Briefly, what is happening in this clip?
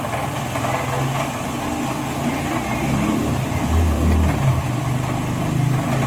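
An engine running steadily.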